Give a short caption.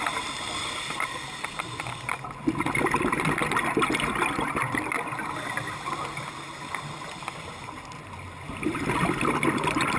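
Scuba diver breathing through a regulator underwater.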